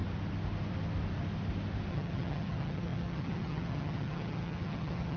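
Steady wind rush over the camera microphone in flight, with the low, even drone of the American Ranger AR-1 gyroplane's engine and pusher propeller underneath.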